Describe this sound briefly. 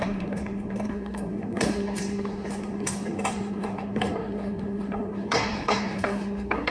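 Scattered metal clinks and knocks of bolts and door hardware being handled and fitted.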